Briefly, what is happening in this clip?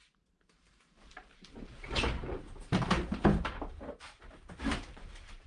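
Footsteps and knocks on an old floor in a small, bare room.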